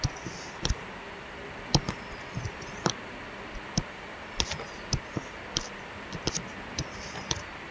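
Plastic stylus tapping and scraping on a tablet screen during drawing: light, irregular clicks a few times a second, some with short scratchy strokes.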